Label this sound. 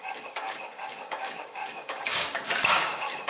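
stationary engine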